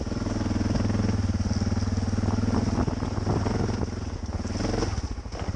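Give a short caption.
Single-cylinder Suzuki dual-sport motorcycle engine riding a rough forest trail, the revs rising and falling over and over with the throttle. Knocks and rattles from the bike run through it as it goes over rocks and ruts.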